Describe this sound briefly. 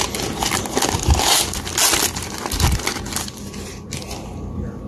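Wrapper of a 1990-91 Pro Set hockey card pack being torn open and crinkled by hand.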